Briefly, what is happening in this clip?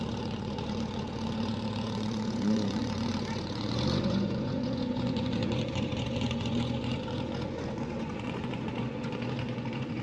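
Sports car engine running, its pitch stepping up with revs a few times.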